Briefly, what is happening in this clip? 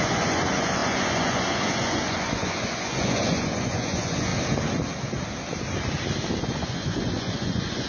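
Sea surf breaking and washing up a sandy beach, swelling as each wave comes in, with wind buffeting the microphone.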